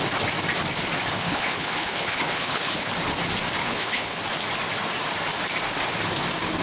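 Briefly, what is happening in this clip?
Heavy downpour of thunderstorm rain falling steadily onto a paved yard and street, a dense even hiss.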